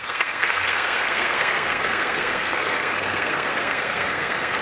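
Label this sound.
audience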